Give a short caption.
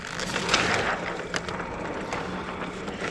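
Steady hum of a small boat engine over water noise.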